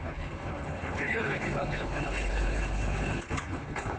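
Indistinct voices over a steady low rumble like passing traffic, which swells in the middle, with a sharp click near the end.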